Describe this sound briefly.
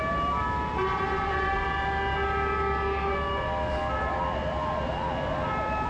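Several fire engine sirens sounding at once.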